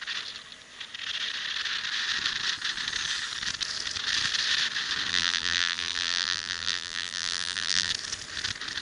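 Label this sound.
wind noise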